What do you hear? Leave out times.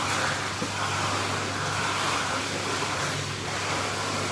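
Jetted pool's jets and pump running: a steady rush of churning water over a constant low motor hum, with a swimmer splashing in it.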